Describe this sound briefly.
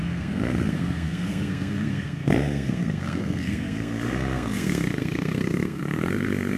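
Motocross dirt bike engine revving hard as the bike passes close and rides off.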